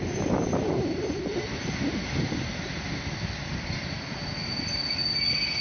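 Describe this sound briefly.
Freight train of loaded log wagons rolling slowly through the rail yard with a low rumble, its wheels squealing on the rails.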